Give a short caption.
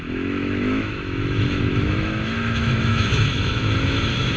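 KTM 450 motocross bike's single-cylinder four-stroke engine picked up by a helmet-mounted camera, its pitch rising and falling again and again as the throttle is worked on loose sand.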